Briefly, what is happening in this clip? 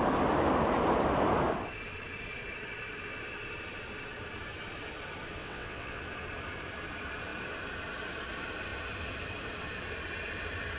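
Boeing 737 jet engines.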